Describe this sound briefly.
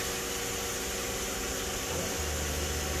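Matsuura ES-450 CNC vertical machining center running with a steady mechanical hum and several held tones.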